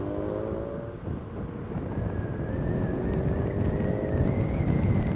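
Wind buffeting the microphone of a Segway GT2 electric scooter as it speeds up. A thin motor whine comes in about two seconds in and rises slightly in pitch.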